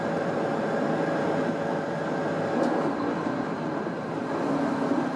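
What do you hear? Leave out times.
Harbour ferry engines running with a steady drone over rushing water and wind.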